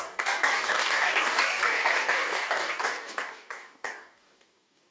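A small audience clapping. It starts abruptly, holds loud for about three seconds, then dies away.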